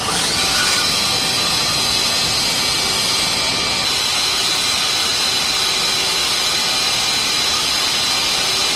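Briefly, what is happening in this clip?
Mazak Quick Turn Nexus 200-II MSY CNC turning centre machining a part: steady machine noise.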